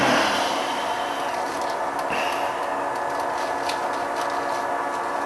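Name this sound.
breathing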